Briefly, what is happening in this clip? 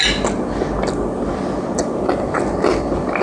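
A man chewing and biting bread and falafel salad, with scattered sharp clicks and crunches over a faint steady background.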